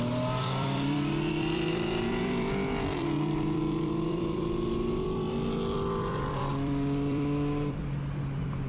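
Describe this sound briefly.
Cabin sound of a single-turbo Nissan 370Z's VQ37 V6 pulling hard.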